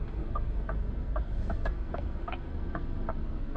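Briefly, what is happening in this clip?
Inside a Scania truck cab.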